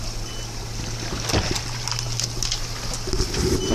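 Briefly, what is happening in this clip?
A hooked fish splashing and thrashing at the surface beside a boat as it is reeled in, with water sloshing against the hull over a steady low hum.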